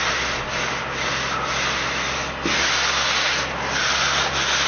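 A bare palm rubbing back and forth over a sanded, primer-dusted steel body panel with patches of body filler, a dry rasping hiss, feeling the surface for high spots in the filler. Several strokes, the louder ones in the second half.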